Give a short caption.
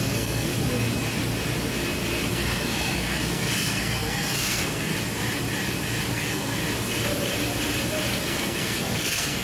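Printing machines running on a print-shop floor: a steady mechanical hum and clatter.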